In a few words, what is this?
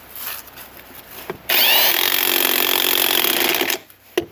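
power tool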